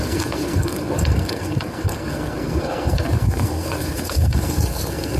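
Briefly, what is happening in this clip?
Bicycle ridden over a rough track.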